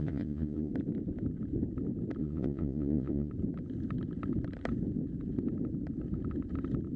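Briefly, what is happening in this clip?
Wind buffeting the microphone of a point-of-view camera on a mountain bike riding a loose gravel track, a steady low rush, with irregular clicks and rattles from the tyres over stones and the bike's chain and frame.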